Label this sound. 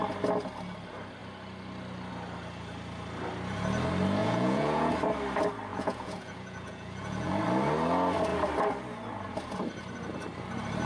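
car engine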